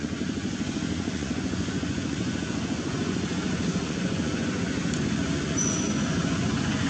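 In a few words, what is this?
engine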